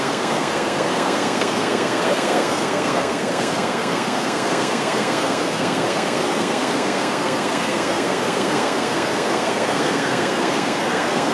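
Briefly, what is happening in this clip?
Whitewater rapids rushing steadily over a low drop in a slalom channel.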